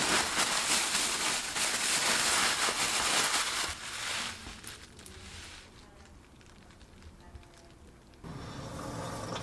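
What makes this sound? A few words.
plastic bag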